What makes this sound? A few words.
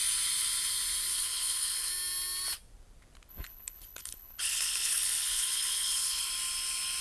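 electric screwdriver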